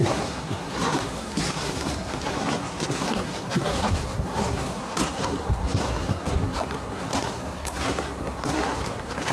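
Footsteps on a snow-covered bridge deck at an unhurried walking pace, about two steps a second.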